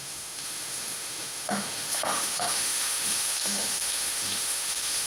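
Sliced onions sizzling in hot oil in a non-stick wok, with a steady high hiss. A spatula stirs them, knocking against the pan a few times about two seconds in.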